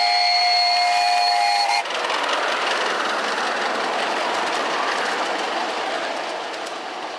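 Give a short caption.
Miniature ridable steam locomotive running along the track, its noise growing louder as it approaches.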